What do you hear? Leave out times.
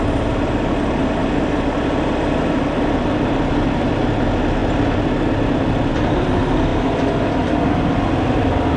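Diesel semi-truck tractor towing a line of piggybacked trucks: steady engine and road noise heard through the open cab window.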